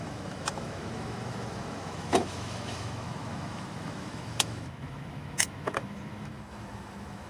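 Small metallic clicks from under-hood work on the Jeep's power steering hose clamp and battery terminal. The sharpest click comes about two seconds in, with a few lighter clicks around the middle, over a steady low hum.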